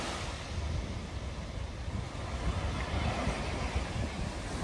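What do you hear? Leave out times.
Surf breaking on a sandy beach.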